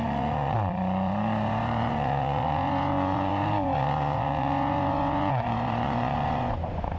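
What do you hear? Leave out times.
Toyota A90 Supra running a cat-back exhaust over a catless downpipe, accelerating through the gears: the exhaust note climbs in pitch and drops sharply at each of about five upshifts.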